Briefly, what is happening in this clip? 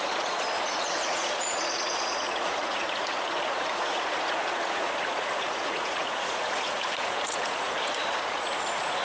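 Shallow stream flowing steadily over a stony bed.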